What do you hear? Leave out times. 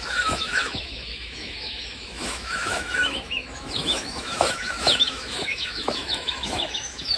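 Songbirds singing: many short chirps and trills from several small birds, fairly faint, with a few soft clicks and rustles mixed in.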